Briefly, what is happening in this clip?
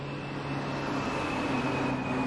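A vehicle passing over a steady low hum.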